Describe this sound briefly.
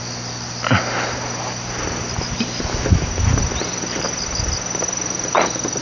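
Insects singing in a steady high-pitched drone.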